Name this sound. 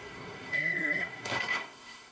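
microwave oven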